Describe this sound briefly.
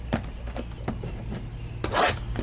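Foil trading-card pack wrapper crinkling and being torn open.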